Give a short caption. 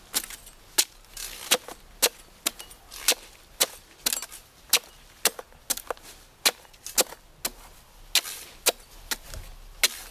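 Dwarf coconuts being chopped with a blade.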